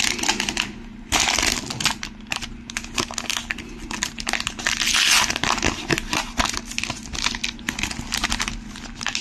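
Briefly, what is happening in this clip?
Foil-lined trading card booster pack crinkling and being torn open by hand, in many small scattered crackles.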